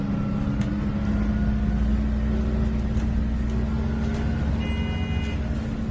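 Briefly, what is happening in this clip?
Alexander Dennis Enviro 300 bus on a MAN chassis under way, heard from on board: the diesel engine and its cooling fan run with a steady drone and a fainter higher whine that rises and falls.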